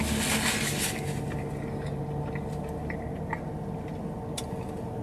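A person chewing a mouthful of tortilla wrap, faint mouth sounds with a few small clicks, over a steady low hum.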